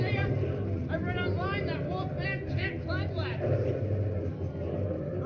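A person's voice giving short wordless cries and calls over a steady low hum.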